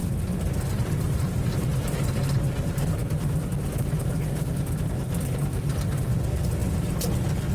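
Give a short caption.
UAZ-469B's four-cylinder petrol engine running steadily under light load, heard from inside the cab as a constant low drone.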